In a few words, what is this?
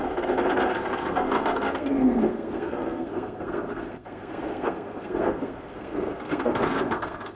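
crane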